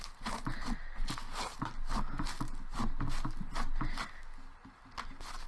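Thick slime being squeezed and kneaded by hand, giving a quick, irregular run of sticky clicks and small pops that pauses briefly about four and a half seconds in.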